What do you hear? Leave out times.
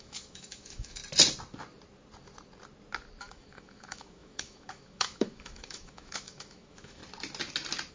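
Pink Plarail plastic toy train track pieces clicking and knocking together as they are handled and stacked, irregular clicks with short scraping stretches in between.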